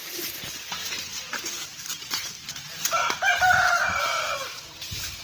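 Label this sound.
rooster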